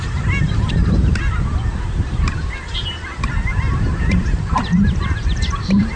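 American bittern giving its booming pumping call: low, hollow gulping notes, with the loudest deep notes coming in the last second and a half. Small birds chirp faintly in the background.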